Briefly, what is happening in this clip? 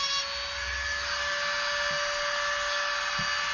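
Corded handheld rotary tool running at high speed with a steady whine, its grinding bit working the inside of a 2-inch PVC fitting to widen it so the pipe slides through without sticking. The pitch wavers slightly and the level dips now and then as the bit bears on the plastic.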